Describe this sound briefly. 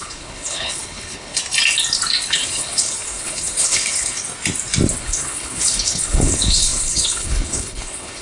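Eggplant slices frying in hot oil in a frying pan.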